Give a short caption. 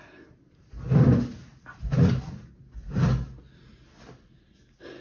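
A person shifting and settling at a wooden table and chair.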